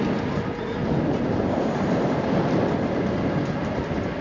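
Steady rush of wind and road noise while riding a Begode Master V4 electric unicycle, with a faint steady tone underneath.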